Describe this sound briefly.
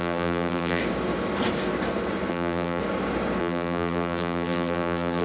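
A serving spoon scooping sticky rice out of a saucepan and onto a plate.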